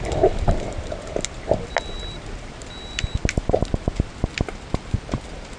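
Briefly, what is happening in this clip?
Underwater sound picked up through a camera's waterproof housing.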